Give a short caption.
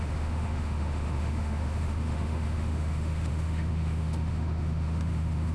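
Farm tractor engine running steadily while pulling a bush hog rotary mower through tall sickle pod weeds, a constant low hum.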